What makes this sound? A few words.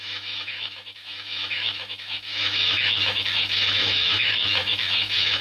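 rubbing noise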